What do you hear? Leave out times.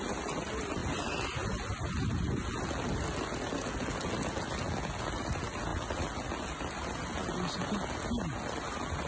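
Steady rain with wind, a continuous hiss.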